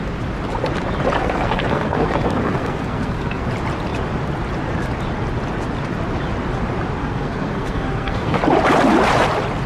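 Steady trickle of water at a garden pond, with a louder rush of water lasting about a second, around eight and a half seconds in.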